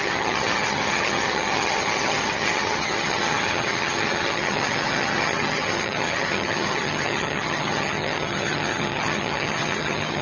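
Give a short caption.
Band sawmill running with a steady mechanical drone while a teak beam is sawn lengthwise on the carriage.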